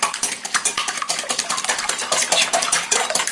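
Quick, irregular small clicks and crackles from hands handling kitchen things over a glass mixing bowl, with one sharper knock about half a second in.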